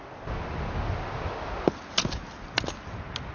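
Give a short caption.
Outdoor ambience.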